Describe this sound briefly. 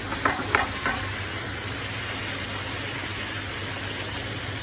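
Prawns and fish pieces shallow-frying in oil in an aluminium pan: a steady sizzle.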